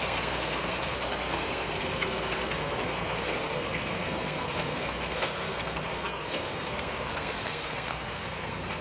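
Heavy-haulage truck's diesel engine running steadily as it pulls an empty low-loader trailer away, its low rumble thinning about halfway through. Two brief louder noises, one past the middle and one near the end.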